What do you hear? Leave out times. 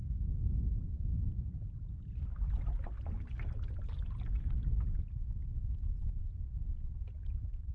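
Canoe paddle strokes and water splashing and lapping at the hull, under a heavy, steady low rumble of wind on the microphone.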